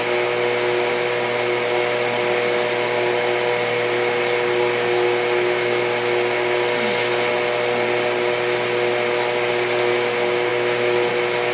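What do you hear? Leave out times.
Steady hum made of several constant tones over an even hiss.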